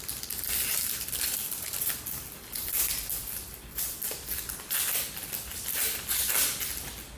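Foil wrapper of a Pokémon TCG booster pack crinkling as it is handled and opened, in a run of irregular crackly rustles, the sharpest about three, five and six and a half seconds in.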